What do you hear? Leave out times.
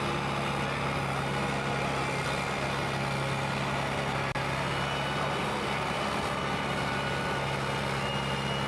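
Valmet farm tractor's diesel engine running steadily at low speed, with no revving.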